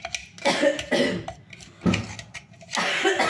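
A few light taps on a glass jar, then a person coughing several times in harsh bursts.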